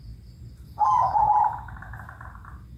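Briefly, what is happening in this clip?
Caged zebra doves (perkutut) cooing back and forth.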